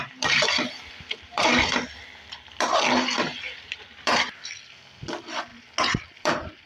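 A metal spoon stirring and scraping thick semolina halwa around a pan in irregular strokes, with dry fruits being mixed in.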